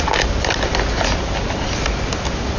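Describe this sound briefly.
A plastic spoon scraping and clicking against the walls of a plastic food tub while a small copper ring is stirred about in a liquid bath.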